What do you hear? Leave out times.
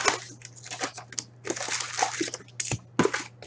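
Trading-card box and foil card packs being handled: bursts of wrapper crinkling and rustling.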